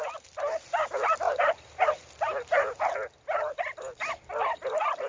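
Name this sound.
dog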